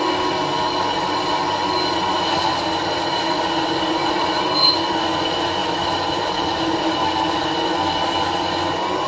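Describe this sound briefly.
Belt-driven drilling spindle powered by a 775 DC motor on 19 volts, running with a steady whine while a 3 mm high-speed steel drill bores into steel.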